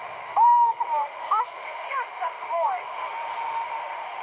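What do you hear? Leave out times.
Yellow NS double-deck electric train pulling out of the platform and gathering speed, its drive giving a whine that rises slowly in pitch.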